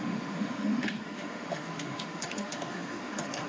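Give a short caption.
Computer keyboard typing: quick, irregular key clicks over a steady electrical hum.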